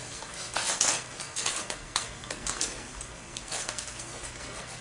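Plastic sachet of powdered milk crinkling and rustling in the hands as it is squeezed and shaken to pour the powder out, in irregular crackles.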